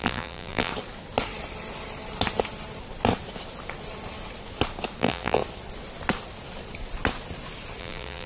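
Land tortoise shells knocking together as one tortoise rams the other: about a dozen sharp, hollow knocks at an irregular pace, sometimes two close together.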